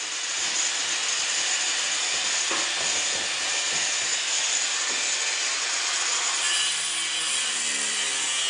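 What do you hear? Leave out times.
Angle grinder with a four-inch cutoff wheel cutting through the steel of a car door frame.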